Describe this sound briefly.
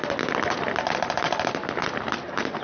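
Blank-firing gunfire from Type 89 rifles and machine guns: many shots overlapping in a continuous rapid crackle.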